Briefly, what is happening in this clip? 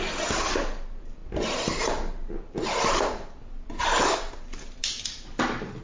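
Packaging being handled.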